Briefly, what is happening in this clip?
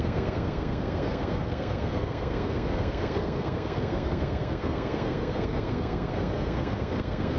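Steady wind rush on the microphone mixed with the road noise of a vehicle cruising at highway speed. The noise runs unbroken, with no changes in speed or gear.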